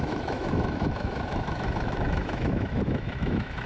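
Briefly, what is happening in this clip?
Small boat's motor running steadily with a constant whine, over a heavy, uneven rumble low down.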